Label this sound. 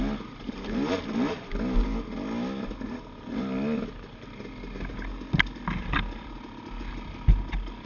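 dirt bike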